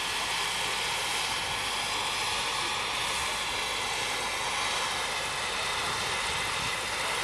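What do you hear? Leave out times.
Turbine-powered radio-controlled scale model Bell 412 helicopter flying close by: a steady turbine whine over the rotor noise.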